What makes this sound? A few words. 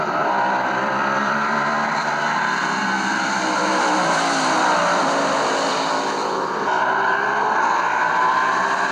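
race car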